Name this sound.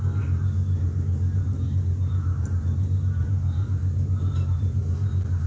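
hum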